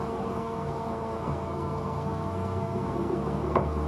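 Nissan Laurel C33's RB20DET turbocharged straight-six idling steadily, with a single brief click near the end.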